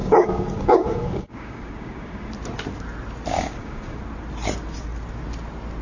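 A dog barking: three short, sharp barks about half a second apart, which stop abruptly about one and a half seconds in. Later come two much fainter short sounds.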